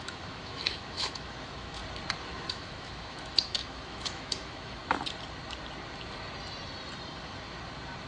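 Wet mouth smacks and clicks of a person chewing and licking sauce off her fingers, a dozen or so short sharp ones scattered through the first six seconds, over a steady low hiss.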